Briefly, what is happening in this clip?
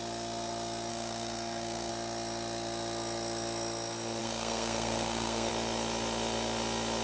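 Electric piston air compressor running steadily, filling its tank as the pressure builds.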